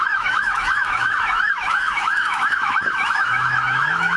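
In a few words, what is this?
police siren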